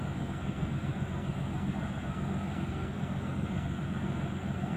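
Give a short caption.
Steady low drone of a large fishing vessel's engine and deck machinery running under way, unchanging throughout.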